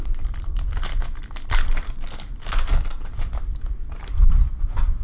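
Foil wrapper of a Panini Contenders trading card pack crinkling and tearing as it is opened, with cards rustling in the hands. A soft low thump comes about four seconds in.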